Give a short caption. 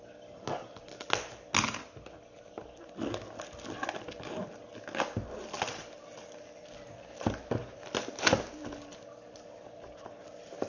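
Trading-card pack wrappers being crinkled and torn open and the cards inside handled, giving irregular crackling and rustling. A faint steady hum runs underneath.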